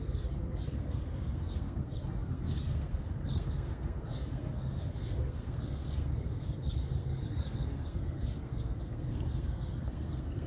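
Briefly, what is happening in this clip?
Small birds chirping in quick, repeated short notes over a steady low rumble.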